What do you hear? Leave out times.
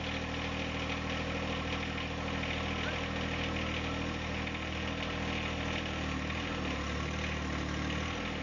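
John Deere 1025R compact tractor's three-cylinder diesel engine idling steadily.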